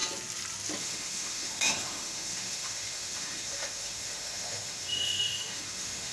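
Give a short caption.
Sliced onions frying in hot oil in an aluminium pot, a steady sizzle.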